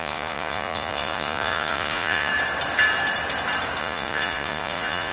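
Railroad sounds at night: a rapid, even clicking of about five strokes a second with a faint ringing edge, joined by intermittent high steady tones that are loudest about halfway through.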